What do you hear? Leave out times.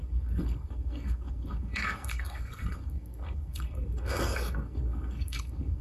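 A person chewing food with the mouth full, close to the microphone: wet smacking and chewing clicks, with a few louder noisy bursts.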